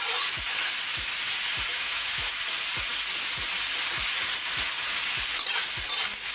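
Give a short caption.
Pieces of fish sizzling in hot oil in a wok, with a metal spatula repeatedly clicking and scraping against the wok as they are stir-fried.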